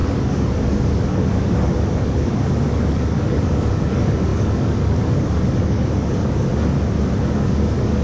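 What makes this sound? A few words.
ventilation fan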